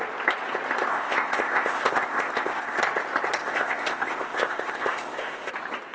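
Audience applauding: many hands clapping in a dense patter that dies down near the end.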